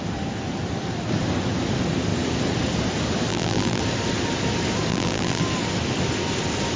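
Muddy, flood-swollen river water rushing and churning through a rocky gorge: a steady, even rush that grows louder about one and a half seconds in and eases back near the end.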